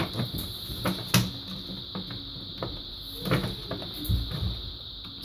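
Scattered light clicks and taps as the plastic backlight reflector sheet of an LED TV is handled and pressed against the LED panel. The sharpest click comes about one and a half seconds in, and a cluster of knocks falls about halfway through.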